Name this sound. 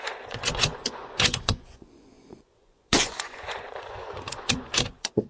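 rifle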